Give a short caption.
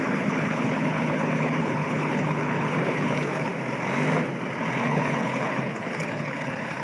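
Caterpillar C13 inline-six diesel in a Kenworth T800 semi tractor, running as the truck drives slowly.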